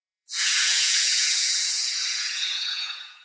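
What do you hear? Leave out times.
A man's long hissing breath out as he lifts a leg in a Pilates core exercise, the effortful exhale on the lift.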